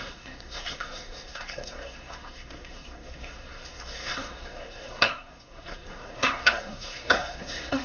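Wooden spoon stirring a thin milk-and-flour sauce in a pot, the liquid sloshing softly, then the spoon knocking against the pot several times in the second half.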